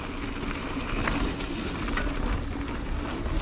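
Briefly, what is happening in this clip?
2021 Santa Cruz 5010 mountain bike being ridden down a dirt trail: tyres rolling over the ground, with rattles and knocks from the bike and a heavy low rumble of wind on the microphone.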